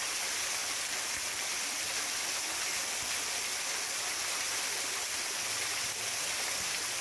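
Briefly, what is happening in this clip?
Fountain water falling and splashing steadily into a shallow pool, a constant hiss of drops on the water surface.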